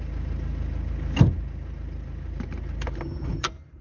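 Car engine idling, heard from inside the cabin, with one sharp knock about one and a half seconds in. Near the end come a few short clicks and the engine's low rumble cuts off as it is switched off.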